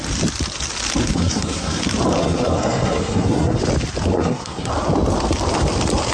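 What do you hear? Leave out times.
Gusty thunderstorm wind buffeting the microphone, rising and falling in strength, with rain beginning to fall.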